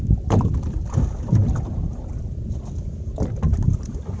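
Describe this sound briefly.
Water lapping against the hull of a small boat drifting at sea, with an uneven low rumble and a few sharp knocks.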